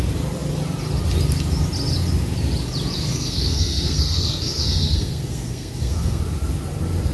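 Outdoor ambience: a steady low rumble, with a bird singing a quick run of high chirps about two and a half seconds in, lasting around two seconds.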